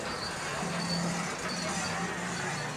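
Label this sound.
roller coaster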